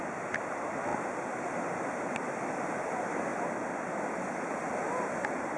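Surf breaking and washing over coastal rocks: a steady, dense rush of white water. Three brief sharp clicks stand out over it.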